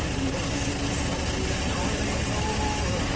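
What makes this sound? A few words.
semi truck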